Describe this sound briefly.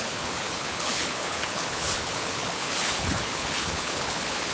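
Heavy rain pouring down onto a flooded street and rooftops: a steady, dense hiss of downpour with a few brief louder patters.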